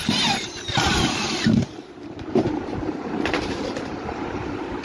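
Handheld corded electric drill boring into a laminated board, its whine rising and falling as the trigger is worked. It stops about one and a half seconds in with a loud knock, followed by a few light clicks of handling.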